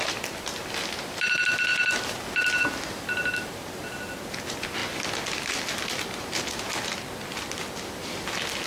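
A smartphone countdown timer alarm going off as the timed load hold runs out: a loud rapid run of beeps, then three shorter beeps, each fainter, until it is stopped. Afterwards the plastic bag of weight crinkles and rustles as it is handled.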